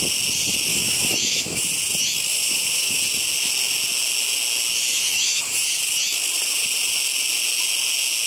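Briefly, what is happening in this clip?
A loud chorus of Kuroiwa tsukutsuku cicadas (Meimuna kuroiwae) singing.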